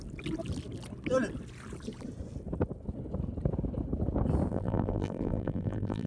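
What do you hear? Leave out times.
Hand splashing and sloshing in shallow seawater, with steady wind rumbling on the microphone.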